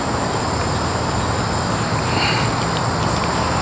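A few faint, soft clicks of the Deeper sonar ball being threaded onto its flexible mounting rod, over a steady background hiss.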